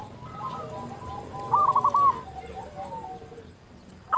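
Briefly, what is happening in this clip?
Zebra dove (local perkutut) cooing: repeated rapid, trilled phrases in bouts, some much louder than others.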